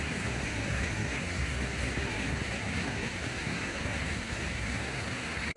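Steady rushing noise with no distinct events, which cuts out for an instant near the end.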